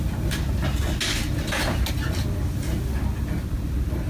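A few soft knocks and rustles, about three within two seconds, as someone settles onto a bed and handles things on it, over a steady low room hum.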